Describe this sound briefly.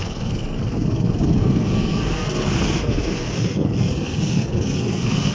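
Automatic car wash heard from inside the car's cabin: water and foam spraying and splashing over the windscreen.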